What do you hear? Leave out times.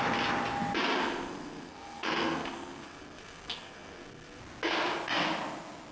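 Target rifle shots on a shooting range: about four sharp cracks at irregular intervals, each with a short echo, plus a couple of weaker shots from other lanes.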